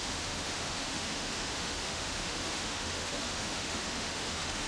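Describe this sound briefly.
Mountain river rapids rushing steadily over boulders, a loud continuous roar of white water.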